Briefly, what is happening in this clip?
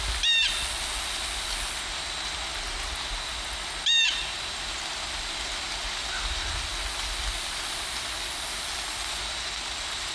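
A bird calling over and over.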